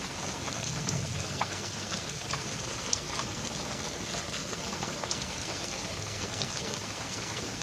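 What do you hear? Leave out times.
Light rain falling in pine woods: a faint, steady hiss of drizzle dotted with soft ticks of single drops.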